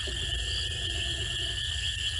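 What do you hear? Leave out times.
Steady night chorus of insects and frogs: several unbroken high-pitched trills at once, with short chirps scattered over them and a few brief lower calls.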